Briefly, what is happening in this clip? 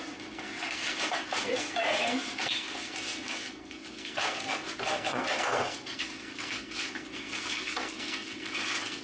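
Parchment paper being handled and trimmed to fit an organizer.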